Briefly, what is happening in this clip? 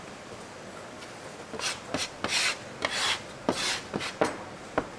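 Youtiao dough being worked by hand on a wooden board.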